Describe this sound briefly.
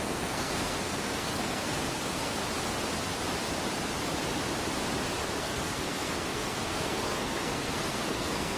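Dam spillway and waterfall in heavy flow: a loud, steady rush of whitewater pouring down the concrete channel and over the falls.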